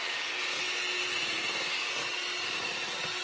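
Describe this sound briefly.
Electric hand mixer running steadily with a constant motor whine, its beaters whisking softened butter in a stainless steel bowl.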